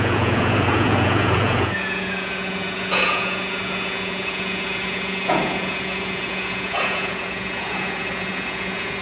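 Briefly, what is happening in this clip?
Induction melting furnace running under load while melting iron scrap.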